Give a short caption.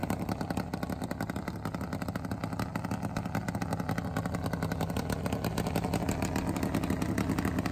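Drag-racing motorcycle engine running at idle.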